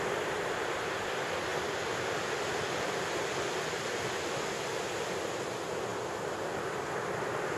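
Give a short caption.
Ocean surf breaking onto a sandy beach.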